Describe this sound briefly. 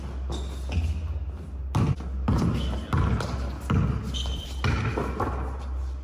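Basketball bouncing and thudding irregularly on an indoor court's hard floor, each hit echoing in the large hall, over a steady low hum, with players' indistinct voices.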